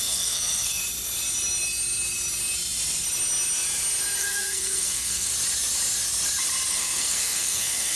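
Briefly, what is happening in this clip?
Bandsaw cutting through a thick wooden decoy-head block.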